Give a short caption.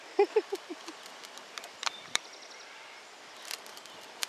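Palm-fibre tinder bundle burning in the hand, crackling with sharp, irregular snaps over a faint steady background.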